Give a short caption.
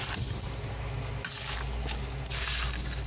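Heavy freezer frost being scraped and scooped out with a bowl.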